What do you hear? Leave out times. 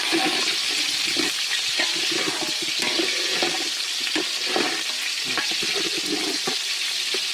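Whole small red onions dropped into hot oil in a large metal pot, sizzling sharply as they hit.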